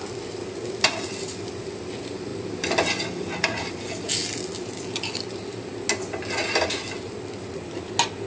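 Eggplant slices sizzling in hot mustard oil in a frying pan, with a metal spatula scraping the pan and clinking against a steel bowl as the fried slices are lifted out, in a series of short scrapes and clinks.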